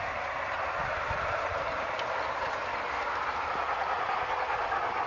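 LGB Mogul G-scale model locomotive and its two coaches running on the track: a steady rolling noise of wheels and gear drive, with no clear rhythm.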